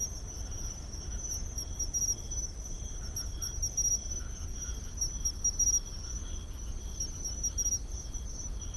觀音區中興路, Taoyuan City - Insects sound
Insects, Traffic sound, Late night street, Binaural recordings, Sony PCM D100+ Soundman OKM II